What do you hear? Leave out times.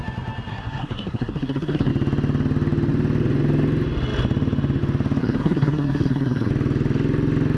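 1970 Royal Enfield Bullet 350's single-cylinder engine thumping along under way, with a fast, even exhaust beat. It eases off briefly.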